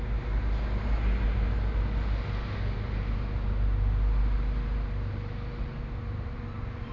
Sec., Yuanshan Rd., Yuanshan Township - Traffic Sound
Traffic Sound, At the roadside, In front of the convenience store
Sony PCM D50+ Soundman OKM II
Yilan County, Taiwan, 25 July